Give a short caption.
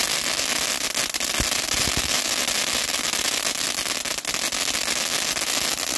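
Gerb fountain firework burning with a steady rushing hiss as it sprays sparks.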